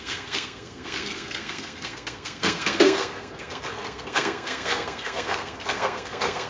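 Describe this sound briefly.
Several cats eating from bowls and cans on a tile floor.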